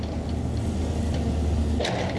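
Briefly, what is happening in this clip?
Hydraulic excavator's diesel engine running under load while its steel bucket scrapes and breaks stone off a rock wall, with repeated clanks and knocks of metal on rock.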